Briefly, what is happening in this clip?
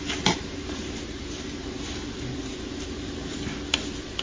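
Silicone spatula scraping thick ground-peanut paste off the sides of a plastic food processor bowl, faint, with a few light taps against the bowl.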